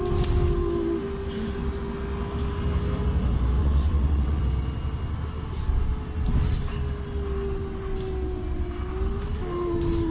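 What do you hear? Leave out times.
City bus heard from inside while under way: a low rumble of the engine and drivetrain with a whine that rises and falls several times as the bus speeds up and slows, and scattered knocks and rattles from the body.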